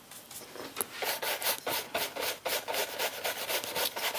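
Flat paintbrush scrubbing paint onto a stretched canvas in quick back-and-forth strokes, about three or four a second, starting about a second in, blending and softening the blue.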